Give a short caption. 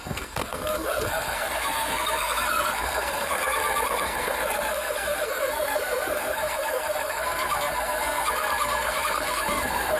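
Electric motor and gear drivetrain of a 1/10 Axial SCX10 scale crawler whining as it crawls over rock and dirt, heard from a camera mounted on the truck. The pitch rises and falls with the throttle, and it cuts out briefly several times.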